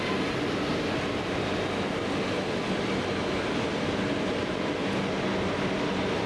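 Steady hum of railway station platform ambience: an even mechanical noise with faint low steady tones, and no train moving.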